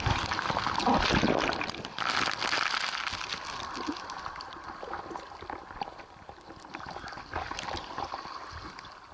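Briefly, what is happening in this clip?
Ocean water sloshing and splashing around a camera held at the surface, in irregular surges.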